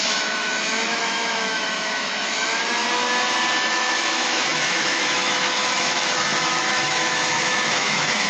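iRobot Scooba 230 scrubbing robot running: a steady motor whir with a faint whine that drifts gently up and down in pitch.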